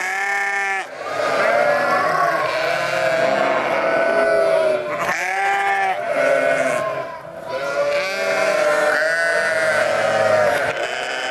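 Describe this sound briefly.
A penned flock of sheep bleating, many calls overlapping without pause.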